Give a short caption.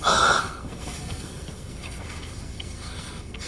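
Steady road and engine rumble inside a moving car's cabin.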